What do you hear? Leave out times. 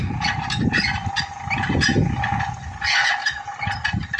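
Borewell pump lifting machine running, its electric motor and gearing giving a steady whine as the pump's pipe is hauled up out of the borewell, with scattered metallic clicks and knocks.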